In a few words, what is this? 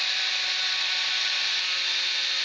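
CNC router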